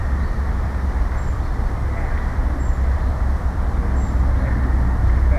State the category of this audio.
Soundscapes > Nature